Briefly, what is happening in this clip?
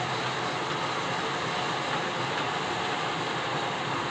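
Belt-driven bandsaw mill and its old stationary engine running: a loud, steady mechanical noise that holds unchanged throughout.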